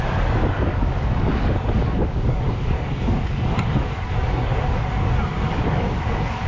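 Wind buffeting the microphone of a bicycle-mounted camera during a group road ride, a steady low rumble mixed with tyre and road noise. A single light click about three and a half seconds in.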